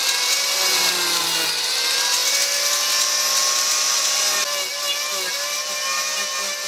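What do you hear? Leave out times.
Two knocks.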